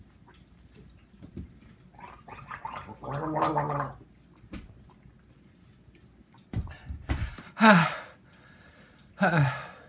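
A man gargling a mouthful of water for a few seconds, then letting out two short pained groans that fall in pitch, from the burn of an extremely hot pepper-coated nut.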